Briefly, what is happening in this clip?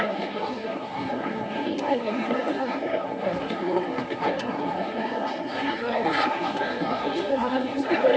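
A small crowd chattering, many voices talking over one another.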